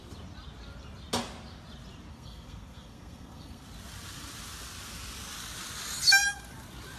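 Indian peafowl giving one loud, short, nasal call near the end, with a sharp knock about a second in.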